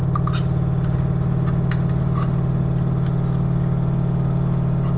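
Steady low hum of a kitchen range hood fan running, with a few light clicks of a metal spoon against a glass jar.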